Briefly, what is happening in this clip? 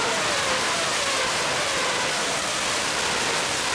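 2013 Formula 1 cars, naturally aspirated 2.4-litre V8s at high revs, passing one after another on the straight; each engine note falls in pitch as its car goes by.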